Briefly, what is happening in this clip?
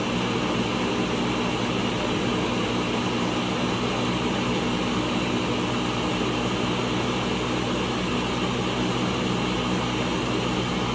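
Ninja countertop blender running steadily on high, its motor pureeing a thick load of baked sweet potato, warm almond milk, almond butter and dates into a smooth mash.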